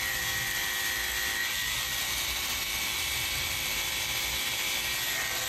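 Electric dog grooming clippers running with a faint, steady buzz while trimming the hair at the base of a poodle puppy's tail.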